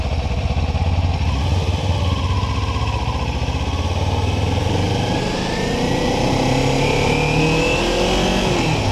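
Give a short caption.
Motorcycle engine under way on the road, with wind noise over the microphone.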